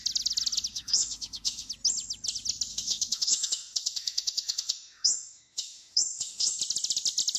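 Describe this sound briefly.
Kolibri ninja (van Hasselt's sunbird) singing: rapid, high-pitched chattering trills in long bursts broken by short pauses.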